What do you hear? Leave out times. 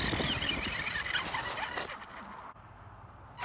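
Electric RC car's motor and drivetrain whining up in pitch as it accelerates, four runs in all, over the rough rumble of its tyres on pavement.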